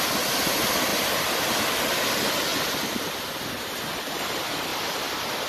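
Gulf surf washing onto a sandy beach, a steady rushing of breaking waves, with wind buffeting the microphone. The sound drops out for a moment near the end.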